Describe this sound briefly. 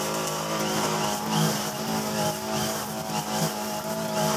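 Mitsubishi backpack brush cutter engine running at working speed, spinning a nylon line trimmer head through short grass. The engine note stays steady with small repeated rises and dips as the line sweeps back and forth.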